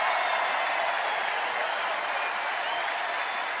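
A large crowd applauding, a dense steady clapping that eases off slowly; a man's voice starts speaking over it at the very end.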